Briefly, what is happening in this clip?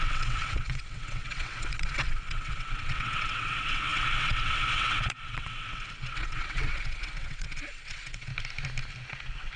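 Mountain bike ridden fast down a dirt trail, heard from a helmet camera: heavy wind buffeting on the microphone over tyre and frame rattle, with a steady high hum and a few sharp knocks from bumps along the way.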